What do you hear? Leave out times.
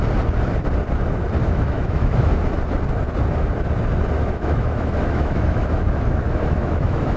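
Steady wind noise buffeting the microphone of a moving Suzuki scooter, with road and engine noise underneath.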